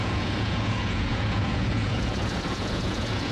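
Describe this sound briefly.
Saturn V rocket launch played loud over a theater sound system.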